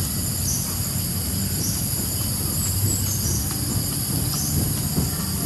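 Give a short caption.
Steady outdoor chorus of insects.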